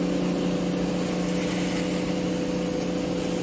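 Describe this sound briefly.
Hydraulic excavator's diesel engine running steadily, a constant even drone with no revving.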